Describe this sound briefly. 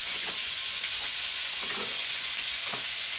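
Frozen lamb chops sizzling and crackling on the hot ribbed plates of a Tefal Optigrill Elite contact grill. A few knocks are heard as more chops are laid down.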